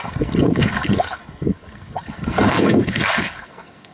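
Shallow muddy pond water sloshing and splashing as a person wades and gropes through it with hands and legs, in two main surges: one about half a second in and a louder one around three seconds in.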